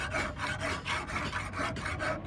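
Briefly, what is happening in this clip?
Steel sickle blade being filed by hand along its edge.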